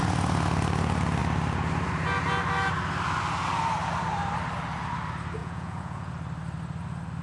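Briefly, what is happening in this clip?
Cars and motorcycles driving past on a highway.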